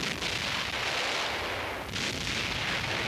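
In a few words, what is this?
explosions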